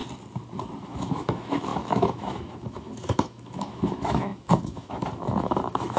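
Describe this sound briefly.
Packing tape on a package being cut and picked at by hand: irregular scratchy scraping, small clicks and crinkling of the packaging.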